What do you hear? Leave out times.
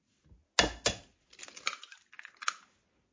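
Eggs being cracked one after another into a ceramic mixing bowl.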